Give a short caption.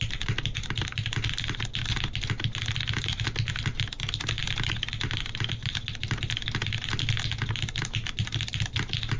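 Continuous typing on a full-size Carolina Mech Fossil mechanical keyboard with lubed Cherry MX Black linear switches, a carbon fibre plate and GMK ABS keycaps. It makes a dense, steady stream of keystrokes with no pauses.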